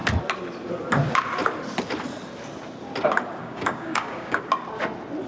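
Table tennis rally: the ball clicking back and forth off paddles and the table in a quick, irregular run of sharp ticks.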